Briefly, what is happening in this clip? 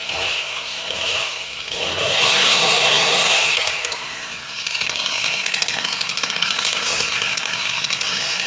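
Gas chainsaw cutting into a tree trunk at full throttle.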